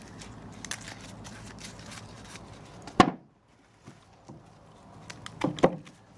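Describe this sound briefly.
Hand pruning shears snipping the roots off cured garlic bulbs, a few sharp snips, between stretches of crackly rustling as the dry, papery outer skins are rubbed and peeled off.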